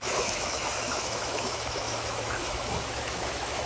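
Creek water running steadily, a faint, even rush with no distinct events.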